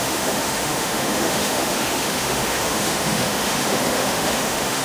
No., Fuqun Street, Xiangshan District, Hsinchu City, Taiwan - Chinese New Years Eve
Fireworks are heard from around the Fuqun Gardens community, as midnight approaches. Through the windows, Thello can be heard complaining about having her surgical site cleaned. Recorded from the front porch. Stereo mics (Audiotalaia-Primo ECM 172), recorded via Olympus LS-10.